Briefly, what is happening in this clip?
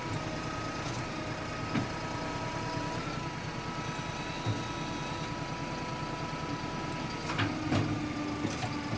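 Excavator's diesel engine and hydraulics heard from inside the cab.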